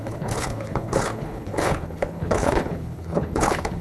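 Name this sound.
ratchet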